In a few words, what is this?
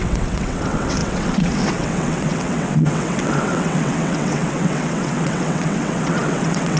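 footsteps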